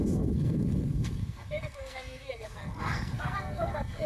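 Voices talking, preceded in about the first second by a loud low rumble of noise.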